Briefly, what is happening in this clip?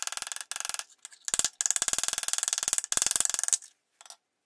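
Hammer planishing a thin 16-gauge steel ladle bowl over a steel ball hitch, sped up in a time-lapse so the metal-on-metal taps run together into fast rattling runs.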